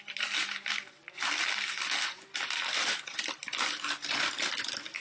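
Newspaper wrapping being pulled open and crumpled by hand, crinkling in repeated irregular bursts.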